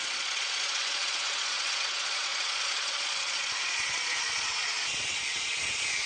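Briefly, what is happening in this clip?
Angle grinder with a new cutting disc cutting through a chrome handlebar tube.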